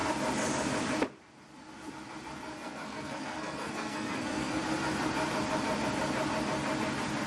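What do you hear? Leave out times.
Corrugated boxmaker running.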